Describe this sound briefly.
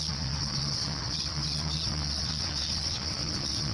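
Steady high-pitched insect trill, cricket-like, over a low rumble.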